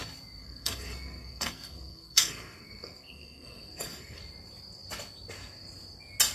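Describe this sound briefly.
Garden hoe chopping into dry, loose soil in repeated strokes.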